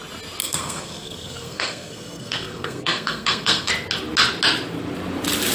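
Metal putty knife scraping and clacking against a plate while mixing tinted tile-filling paste. A couple of single clicks, then a quick run of strokes, about five a second, and a short scrape near the end.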